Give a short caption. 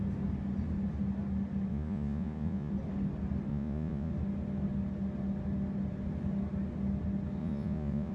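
Cabin noise inside a MAN Lion's City city bus: a steady low engine hum.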